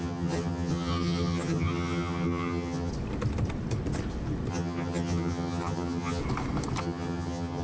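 Typing on a computer keyboard: faint, scattered key clicks at an irregular pace.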